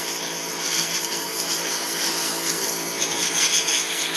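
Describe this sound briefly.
Electric pressure washer running steadily: the motor-driven pump hums under the loud hiss of a zero-degree water jet spraying onto a wet deer hide on a wooden board.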